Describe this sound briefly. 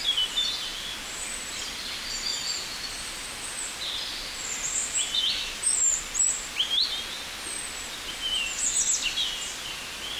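Songbirds chirping and singing faintly, with scattered calls throughout.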